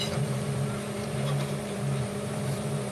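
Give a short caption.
Arc welding machine switched on and humming steadily, with a few light clicks and taps of metal early on.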